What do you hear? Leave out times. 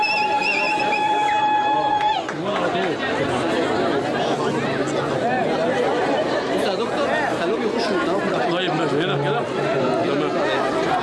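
Audience chatter, many voices talking at once.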